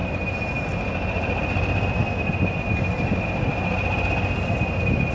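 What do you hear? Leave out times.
Locomotives standing in a yard.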